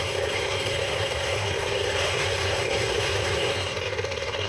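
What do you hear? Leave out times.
Small bench lathe running with a faceplate-mounted crank lever, a boring tool taking a light cut to bring its bore up to size.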